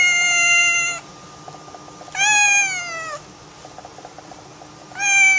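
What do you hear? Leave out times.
Grey-and-white domestic cat giving three begging meows, each sliding down in pitch, the first the longest.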